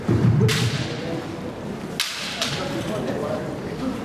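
Bamboo shinai striking each other in sharp clacks, about 0.5 seconds in and again a little past the middle, with a loud, deep thud just before the first clack.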